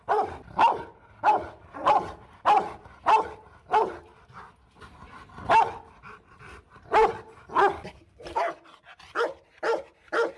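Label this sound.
dog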